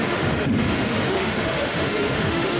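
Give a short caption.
Steady running noise of a river passenger launch under way: its diesel engine, with water and wind rushing past.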